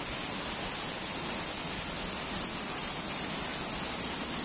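Steady rushing of water running down a stone water-wall feature, with a constant high hiss over it.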